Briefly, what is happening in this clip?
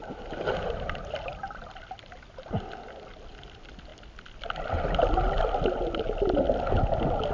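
Muffled underwater water noise picked up by a GoPro in its waterproof housing.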